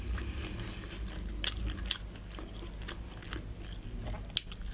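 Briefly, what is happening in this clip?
Close-up bites and chewing of a spicy chicken drumstick.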